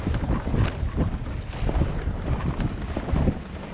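Wind buffeting the microphone on a sailboat under way, a gusty low rumble with short sharp knocks and splashes mixed in.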